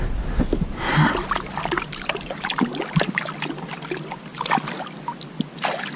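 Small splashes and water lapping against the side of a fishing boat, with scattered light clicks and knocks.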